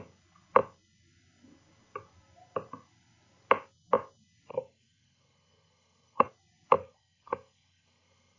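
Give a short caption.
Irregular sharp knocks and taps, some single and some in quick runs, with short silences between them.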